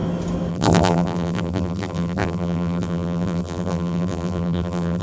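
A metal kettle set down on an electric coil-burner stovetop with one sharp knock about half a second in. After it come faint sounds of a wooden spoon stirring broth in a skillet, over a steady low hum.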